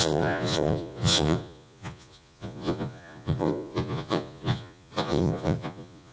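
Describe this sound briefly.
Hand ratchet wrench clicking in quick runs with scattered knocks, as it turns the screws in a shower drain set in a foam shower pan.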